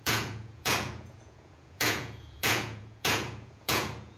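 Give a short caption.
Hammer blows on the steel bearing cup of a truck driveshaft universal joint, driving it into the yoke.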